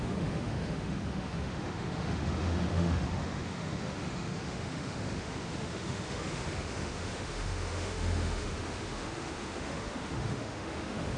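Seawater rushing and surging into an aircraft carrier's hangar deck as the scuttled ship floods and sinks: a steady, dense rush of water noise with no let-up.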